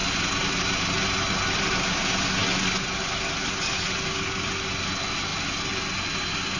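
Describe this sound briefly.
Snack food extrusion production line running: steady machinery whir and hum with a constant high-pitched whine over most of it.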